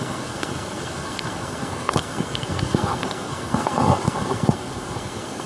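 Footsteps on hard stone paving: a handful of sharp, irregular knocks starting about one and a half seconds in, over steady background noise.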